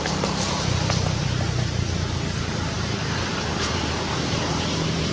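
A steady low engine hum, as of a motor vehicle running nearby, under a constant hiss.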